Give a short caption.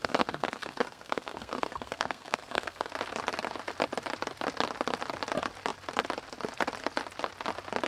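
Steady rain, a dense patter of drops.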